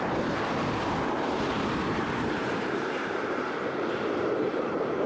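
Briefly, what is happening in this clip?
Jet engine noise from a Boeing 737-800's CFM56 engines as the aircraft arrives: a steady rushing sound.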